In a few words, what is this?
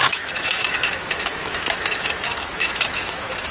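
coffee grinder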